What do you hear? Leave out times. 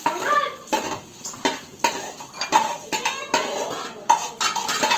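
Metal pots, vessels and utensils clattering and knocking against each other, many quick irregular knocks, some of them ringing briefly.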